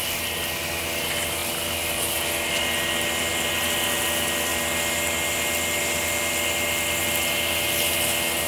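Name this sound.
garden hose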